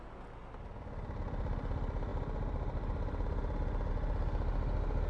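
Adventure motorcycle's engine running as the bike rides off at low speed, its sound growing louder about half a second in and then holding steady.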